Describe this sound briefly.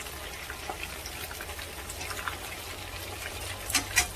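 Tofu cubes deep-frying in a pan of hot oil.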